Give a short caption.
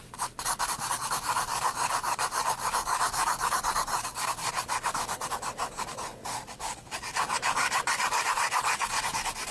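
9B graphite pencil scratching on sketchbook paper in rapid back-and-forth shading strokes, broken by a few brief pauses.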